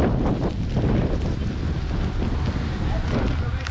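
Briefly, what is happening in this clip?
Strong gusty wind buffeting the microphone: a loud low rumble that keeps swelling and easing.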